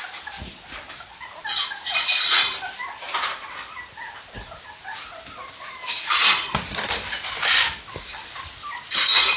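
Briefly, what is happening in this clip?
20-day-old puppies squeaking and whining in repeated short, high-pitched calls.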